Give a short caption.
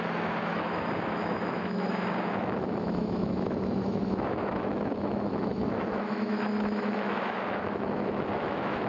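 Motors and propellers of a small FPV aircraft heard from its onboard camera, a steady buzzing drone whose pitch rises and falls a little with the throttle, mixed with wind rushing over the microphone.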